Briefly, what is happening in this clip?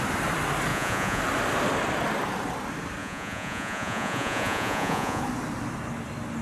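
Road traffic.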